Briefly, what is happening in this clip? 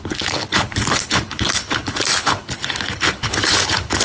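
Foam-bead slime (floam) being pressed, squeezed and stretched by hand, giving a dense, uneven run of small crackles and pops.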